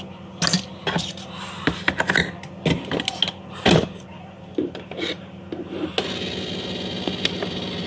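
Clicks and knocks of a mug being handled and set on the drip tray of a Keurig single-serve coffee maker. About six and a half seconds in, a sharp click, then a steady hiss and hum starts as the machine begins running.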